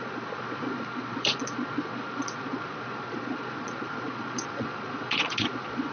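Scattered sharp clicks of a computer mouse and keyboard keys, the loudest about a second in and a quick cluster of key presses near the end, over a faint steady hum.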